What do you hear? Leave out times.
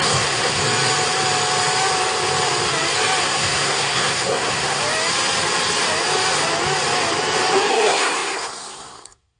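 EGO 18-inch cordless electric chainsaw cutting through a fallen tree trunk about 16 inches across: a steady motor whine that sinks slightly in pitch as the chain works through the wood.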